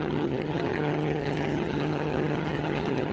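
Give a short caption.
Motorcycles and small car engines revving hard as they circle the vertical wooden wall of a well-of-death drum, their pitch rising and falling over and over in overlapping waves.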